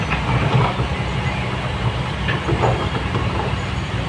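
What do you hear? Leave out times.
Kobelco long-reach excavator's diesel engine running steadily, with scattered clanks and scrapes of the bucket working among rocks.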